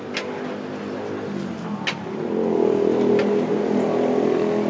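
A motor vehicle's engine running and growing louder about halfway through, with a few sharp metallic clinks over it.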